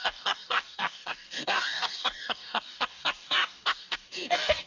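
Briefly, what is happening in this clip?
Loud, rapid laughter dubbed onto a lion, as in the 'laughing lion' meme edit.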